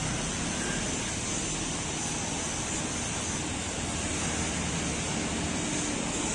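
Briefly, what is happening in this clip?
Steady road traffic close by.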